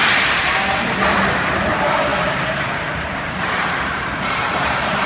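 One sharp crack of a hockey puck being struck just after the start, then steady rink noise of skates scraping the ice.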